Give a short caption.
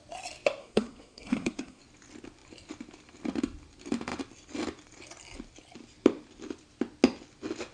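Freezer frost being bitten and chewed close up.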